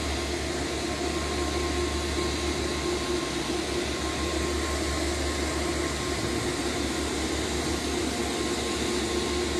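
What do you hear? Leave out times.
Diesel locomotive engine running steadily while the train stands at the platform: a constant low drone with a faint steady whine.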